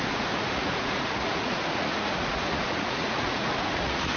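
Steady rush of a fast glacial mountain stream. A brief knock sounds near the end.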